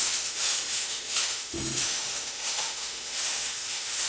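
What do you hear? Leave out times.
Plastic bag or packaging crinkling and rustling as it is handled.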